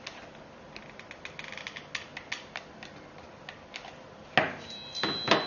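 Small scattered clicks of a hot glue gun being worked along the edge of a foam-covered cake-base tray, then a few louder knocks near the end as the glue gun is set down on the tabletop.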